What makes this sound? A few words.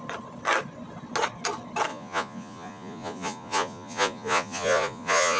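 spoon scraping pan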